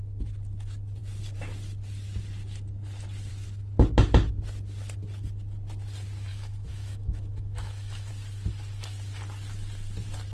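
Silicone spatula stirring flax seeds through boiling honey in a frying pan, with scattered faint scrapes and ticks, and three quick loud knocks a bit before four seconds in, over a low steady hum.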